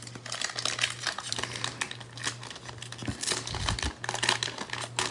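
A plastic-foil trading-card pack wrapper being torn open and crinkled by hand, in a run of irregular crackles.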